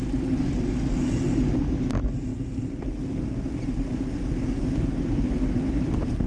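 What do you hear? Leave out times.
Steady wind buffeting and road rumble on the microphone of a bike-mounted action camera riding at speed in a pack of road cyclists, with a few sharp clicks scattered through.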